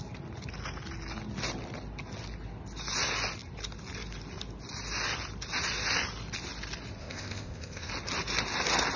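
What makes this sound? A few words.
crushed ice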